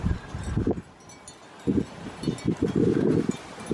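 Wind buffeting the camera microphone in uneven gusts, a low rumble that drops away for about a second and then comes back.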